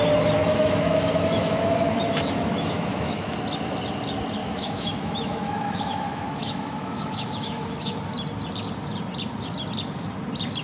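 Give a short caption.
Elizabeth Line Class 345 electric train pulling away.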